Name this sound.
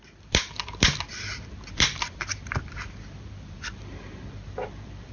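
spirit burner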